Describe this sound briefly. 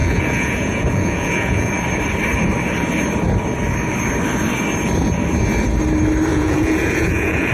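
AS350 Squirrel helicopter running on the ground, its turbine engine and main rotor making a steady heavy rumble.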